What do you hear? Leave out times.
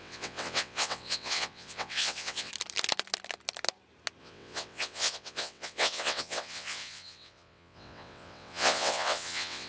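A car tyre rolls over and crushes plastic felt-tip markers and other small objects, giving several bouts of sharp cracking and snapping with pauses between them. Under it all runs the low steady hum of the car's engine.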